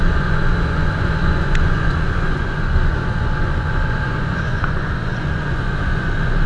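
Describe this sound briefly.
Can-Am Commander 1000 side-by-side's V-twin engine running at a steady cruising speed, heard from the driver's seat, over a low rumble from the machine travelling on a gravel trail.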